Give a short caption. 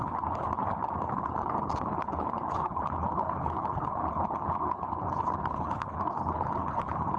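Mountain bike rolling fast over a wet, muddy dirt trail, heard from a camera mounted on the frame: a steady rolling noise from the tyres and bike.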